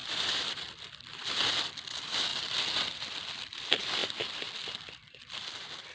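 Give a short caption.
Clear plastic bag crinkling and rustling as it is handled close up, with uneven swells and a few sharp crackles.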